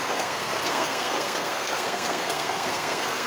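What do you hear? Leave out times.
Rain falling steadily: a dense, even hiss of drops that holds at the same level throughout.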